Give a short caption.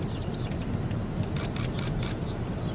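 Steady wind rumble on the microphone, with many short, high bird chirps that each drop in pitch, scattered through it.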